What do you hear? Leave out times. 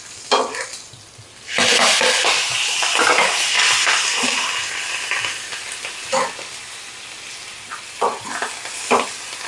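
Tempering spices (garlic cloves, dal, mustard and cumin seeds) sizzling in hot oil in a pan, with a steel ladle stirring and tapping against the pan.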